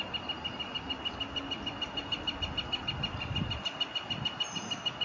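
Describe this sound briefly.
Northern flicker giving its long call.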